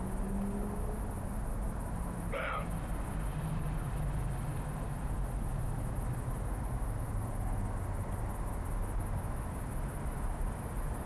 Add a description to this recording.
two, maybe three male deer barking and grunting on a grassland behind apartment building on a summer night. likely a territorial call since deer start to look for mating partners around that time of year and a new buck showed up in the area earlier that day (roland r-07)